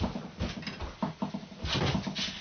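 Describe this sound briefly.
A heavy rolling workbench (a Husky adjustable workbench with a wooden cabinet) being pushed on its casters across a concrete floor.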